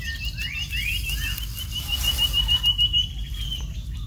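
A bird calling in the forest: a fast, even trill of short chirps, about seven a second, lasting some three seconds, with a few rising whistled notes near the start.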